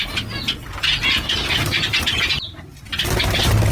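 Caged birds fluttering their wings in a rapid rustle, with a short chirp about half a second in.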